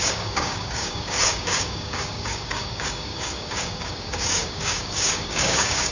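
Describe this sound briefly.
A paintbrush scrubbing weathering powder into a black-painted model roof panel.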